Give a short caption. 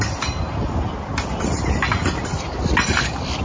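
Épée blades clashing in a bout.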